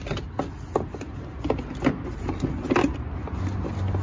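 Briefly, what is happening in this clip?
Irregular metallic clicks, taps and knocks of hand tools and parts being handled while a replacement A/C condenser fan motor is fitted, over a low steady hum.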